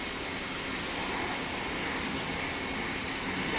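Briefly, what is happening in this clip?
Embraer ERJ-145XR regional jet's twin Rolls-Royce AE3007 turbofans running with a steady rush and faint held whine tones as it lines up for takeoff.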